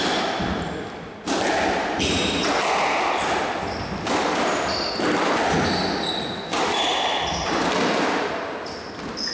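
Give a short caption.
Squash rally: the ball hitting rackets, walls and floor in a string of sharp, echoing hits, with sports shoes squeaking briefly on the wooden court floor.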